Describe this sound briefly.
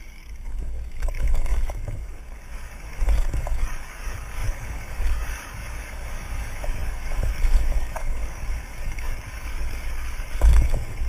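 Wind buffeting the microphone of a helmet-mounted camera on a mountain bike riding fast down a dirt singletrack, a low gusting rumble, with scattered clicks and rattles from the bike over rough ground.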